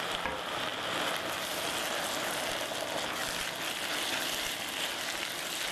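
Minced meat and diced vegetables sizzling steadily in a pot, stirred with a wooden spoon, as a splash of red wine cooks off and reduces.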